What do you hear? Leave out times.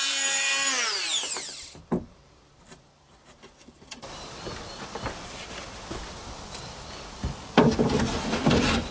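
Oscillating multi-tool cutting a notch into a half-inch plywood shelf: a loud, steady buzz whose pitch sags and recovers as the blade bites.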